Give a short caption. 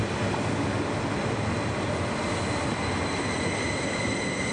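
Greater Anglia Class 755 multiple unit moving along the platform close by: steady rolling noise with a high, steady motor whine.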